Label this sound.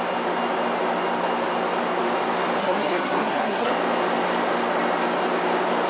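diesel locomotive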